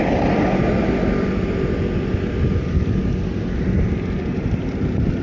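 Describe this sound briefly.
Road traffic.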